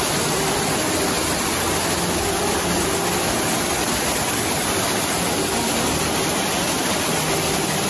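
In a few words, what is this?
waterfall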